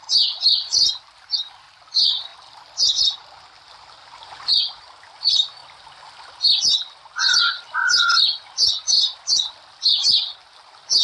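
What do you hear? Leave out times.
Small bird chirping over and over: short, high chirps in quick runs, with brief pauses between runs.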